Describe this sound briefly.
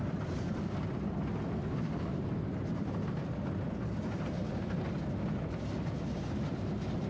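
Steady low hum of a Farmall B tractor engine driving a corn elevator.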